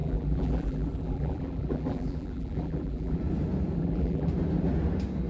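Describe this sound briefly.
A London Underground S7 Stock train heard from inside the carriage while running through a tunnel.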